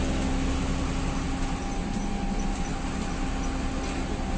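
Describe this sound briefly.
Bus engine and road noise heard inside the cabin of a moving bus: a steady, unbroken drone with a low hum.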